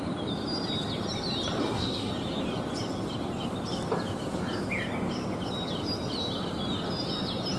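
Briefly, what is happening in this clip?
Small birds chirping.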